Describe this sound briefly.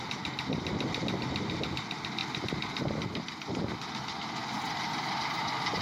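Deutz-Fahr tractor's diesel engine running while it pulls a New Holland BR6090 round baler picking up paddy straw, the engine and the baler's machinery sounding together. The sound swells and eases a little.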